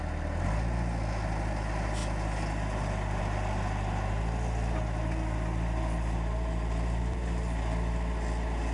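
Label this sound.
skid-steer loader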